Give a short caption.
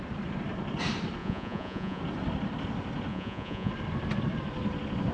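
Inboard diesel engine of a 2014 Jeanneau Sun Odyssey 33i sailing yacht running steadily under way, a low rumble.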